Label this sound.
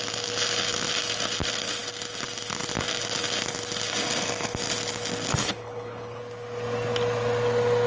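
welding arc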